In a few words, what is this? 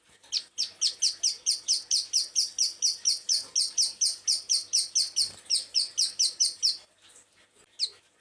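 prinia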